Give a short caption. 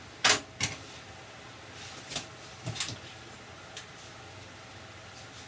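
Handling noise from a large foam 3D brick-look wall panel being lifted and flipped over on a kitchen counter: a few sharp knocks and rustles.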